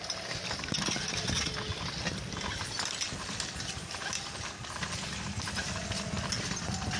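A bicycle rattling and clicking at uneven intervals as it is ridden over a cracked concrete lane, over a steady low rumble.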